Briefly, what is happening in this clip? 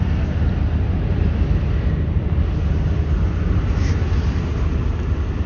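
Steady low rumble of outdoor city background noise, even in level throughout, with no clear sound from the cat.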